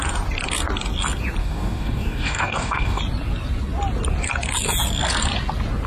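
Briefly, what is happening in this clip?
Fishing reel and tackle handling: irregular mechanical clicks, ticks and scrapes as the line is worked, over a steady low rumble.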